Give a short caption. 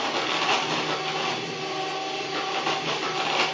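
Electric hand mixer running steadily, its beaters whipping an ice-cream mixture of whipping cream and milk in a bowl.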